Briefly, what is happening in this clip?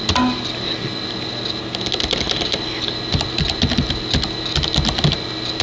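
Computer keyboard being typed on.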